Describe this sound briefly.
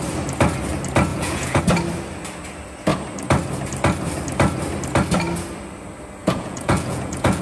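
Mechanical punch press stamping a perforated steel ceiling carrier strip in its die.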